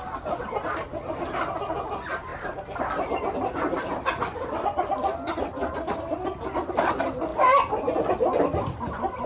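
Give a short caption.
A flock of chickens, hens and roosters together, clucking constantly in many overlapping short calls.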